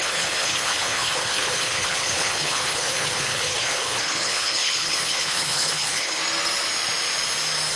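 Electric grinder spinning up and then running steadily with a high whine, grinding stainless steel exhaust pipe to fit a joint; the pitch shifts a little about halfway through as the load changes.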